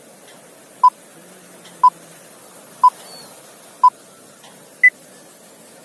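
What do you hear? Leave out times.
Countdown leader beeps.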